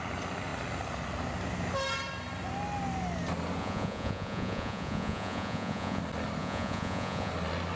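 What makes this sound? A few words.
truck engine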